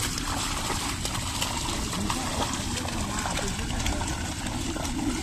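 Mud and water sloshing and trickling as a pair of bullocks drag a wooden leveling board through a flooded paddy field, over a steady low rumble.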